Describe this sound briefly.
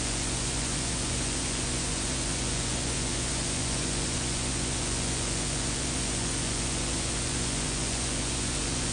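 Steady hiss with a low hum and no other sound: the noise floor of a film transfer with no soundtrack.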